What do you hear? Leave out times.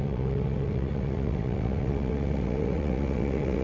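Bobcat T300 compact track loader's diesel engine running steadily as the machine grades a dirt trail with a box-blade attachment.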